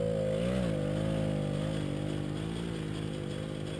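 Suzuki JR50's small two-stroke engine running under throttle, its pitch wavering briefly about a second in, then fading steadily as the bike climbs away up a sandy hill.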